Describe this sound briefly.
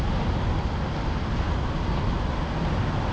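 Steady low rumble of wind buffeting a car-mounted action camera's microphone, mixed with tyre and road noise from the car driving along.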